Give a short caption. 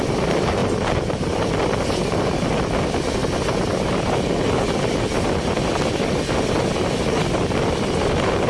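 Wind buffeting the microphone over the steady rumble of a passenger train running at speed, heard from an open coach door or window.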